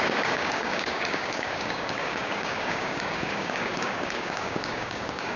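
Audience applauding, a dense patter of many hands clapping that is strongest at the start and slowly dies down toward the end.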